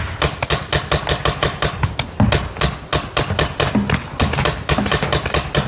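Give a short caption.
Paintball markers firing.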